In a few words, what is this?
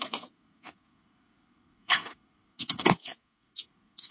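computer mouse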